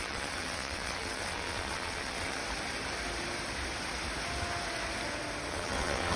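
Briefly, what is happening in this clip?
Small waterfall.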